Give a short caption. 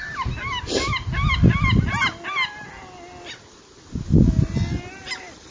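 Gulls calling.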